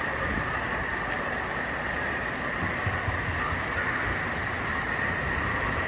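Steady, even rush of running and splashing water at a water park, with no breaks or distinct events.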